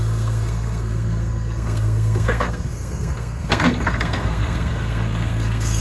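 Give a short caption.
JCB backhoe loader's diesel engine running steadily under hydraulic load as the backhoe arm digs soil, with a few brief knocks and scrapes from the bucket.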